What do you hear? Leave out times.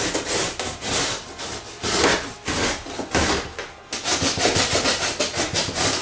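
A large cardboard box scraping and rubbing as it is tipped upright and its sides are pulled open around a water heater tank, with a few dull knocks.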